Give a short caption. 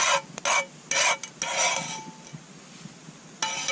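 Spoon scraping and clinking in a camping dish in a run of quick strokes, some leaving a short ring, with scattered small clicks and knocks.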